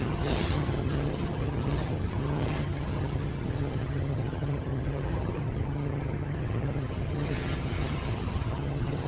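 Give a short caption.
Freight train of autorack cars rolling past at close range: a steady heavy rumble of steel wheels on rail.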